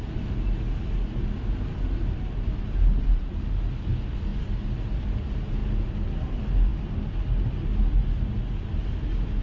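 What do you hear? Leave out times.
A car driving through heavy rain: a steady low rumble of the car on the road, with a fainter even hiss above it.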